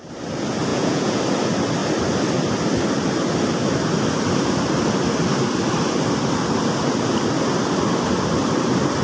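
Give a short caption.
River rapids rushing steadily close by, a loud even wash of white water.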